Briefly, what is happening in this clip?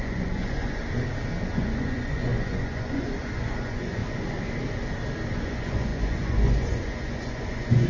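Steady room ambience of a barbershop: a constant high-pitched whine and a low rumble, with a few faint clicks now and then.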